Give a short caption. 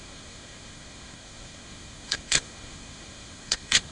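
Computer mouse button clicking at irregular intervals, most clicks coming in quick pairs, over a faint steady hiss.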